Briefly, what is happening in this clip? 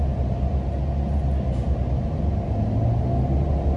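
Inside a NABI 42-BRT transit bus under way: the engine and drivetrain run with a steady hum and whine.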